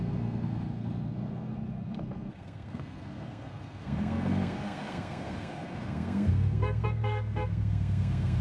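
Pickup truck engines running on a muddy dirt road, one revving briefly up and back down about three and a half seconds in. About six and a half seconds in, a truck horn gives a quick string of about six short toots.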